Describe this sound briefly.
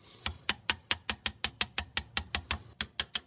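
Light hammer taps on a steel pin punch, driving the trigger plate pins into a shotgun receiver. A few scattered taps come first.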